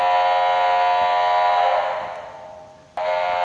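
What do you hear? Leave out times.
Anaheim Ducks arena goal horn: two long blasts of a chord of steady tones.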